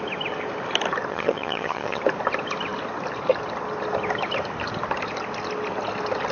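Water trickling and lapping along a kayak's hull as it moves under an electric trolling motor, with small scattered ticks and a faint steady hum from the motor that comes and goes.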